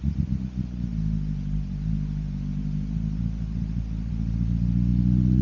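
BMW S1000RR inline-four with an M4 exhaust running on the road: an uneven low rumble at first, settling into a steady exhaust note whose pitch and level climb slowly near the end as the revs build.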